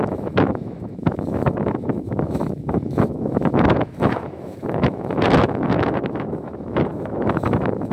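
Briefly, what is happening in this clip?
Wind buffeting the microphone: a loud, steady low rumble.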